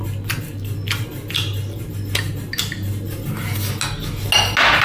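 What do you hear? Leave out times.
Dishes and utensils clinking and tapping: scattered light clinks throughout.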